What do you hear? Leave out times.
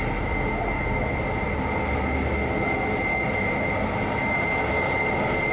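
Steady mechanical rumble with a constant high-pitched whine and a lower hum running through it, swelling a little in loudness at times but never stopping.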